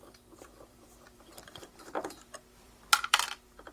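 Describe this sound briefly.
Small metal clicks and clinks of a screwdriver backing screws out of an aluminium box.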